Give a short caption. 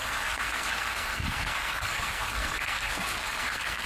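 Creek water running steadily.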